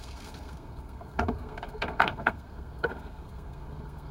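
A few short scrapes and knocks of a beeswax candle being handled and worked with a tool, grouped between about one and a half and three seconds in, the loudest just after two seconds.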